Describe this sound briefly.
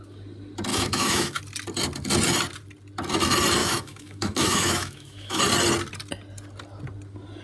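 Metal spoon scraping and crunching through thick freezer frost.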